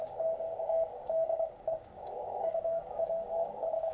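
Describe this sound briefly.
Shortwave radio receiver audio on the 30 m CW band from a Softrock Ensemble II software-defined radio: band hiss through the narrow CW filter.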